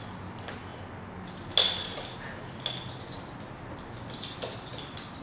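Small plastic bottle caps clicking and clattering on a laminate floor as a parrot pushes and picks them up with its beak: a few sharp clacks with a short ringing tone, the loudest about one and a half seconds in, then a quick run of lighter clicks near the end.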